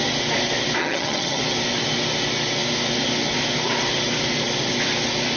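Steady whirring of running laundry machines, with a single sharp knock about half a second in as a machine lid is lifted.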